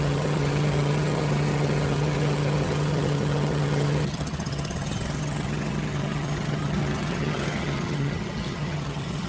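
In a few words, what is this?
aircraft engine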